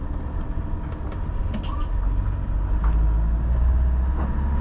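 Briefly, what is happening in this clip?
Camper driving on the road: a steady low rumble of engine and tyres with scattered light clicks and rattles.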